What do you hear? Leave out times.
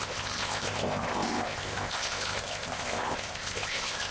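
Water splashing and gurgling.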